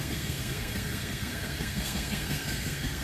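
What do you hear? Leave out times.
Freight train cars rolling past on the rails: a steady, continuous rumble.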